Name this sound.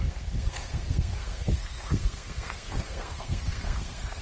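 rapids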